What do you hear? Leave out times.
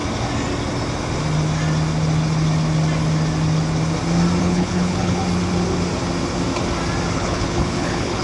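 Hyundai dump truck's diesel engine running while its tipper bed is raised.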